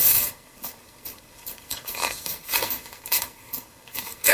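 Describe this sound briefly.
Glossy photobook pages being handled and turned: short papery swishes and light clicks of paper.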